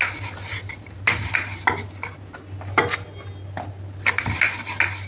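Scattered light knocks and taps of a wooden rolling pin on a wooden rolling board and against a steel plate, as flatbread dough is rolled and dusted in flour, over a low steady hum.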